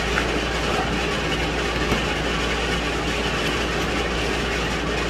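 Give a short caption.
Steady low hum with a faint even hiss: room tone, with no clear sound from the work at hand.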